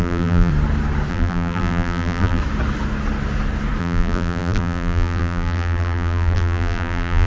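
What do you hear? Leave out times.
Road traffic along a downtown street: cars passing with tyre and engine noise, over a low wind rumble on the microphone.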